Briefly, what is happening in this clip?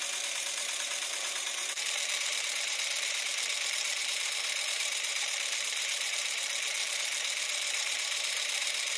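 PM Research No. 7 model steam engine running steadily on steam from a gas-fired copper boiler: a constant hiss with a rapid, even beat.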